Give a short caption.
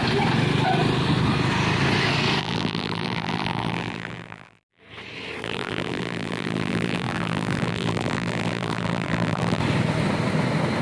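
Scania truck diesel engines running: first a tractor pulling an empty flatbed trailer drives past.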